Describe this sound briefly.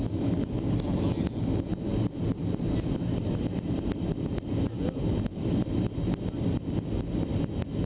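Steady loud drone of an airliner's engines and airflow heard inside the passenger cabin on descent, deep and even, with a faint steady high tone above it.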